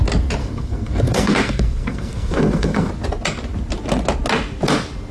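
Large hard plastic rugged transport cases being handled: a series of sharp clicks and knocks as the case latches are worked and the plastic shells bump together.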